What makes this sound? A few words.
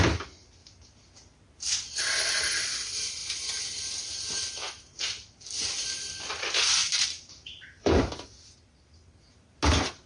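pouring food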